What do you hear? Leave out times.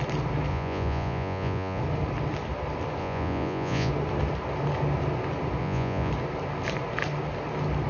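Plastic candy pouch crinkling and crackling as it is handled and torn open, and a wrapped piece inside is pulled out. The crackles come irregularly, over a steady background hum.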